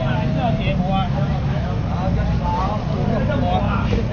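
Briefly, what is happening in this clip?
Indistinct chatter of several people talking around a busy street-market fish stall, over a steady low hum.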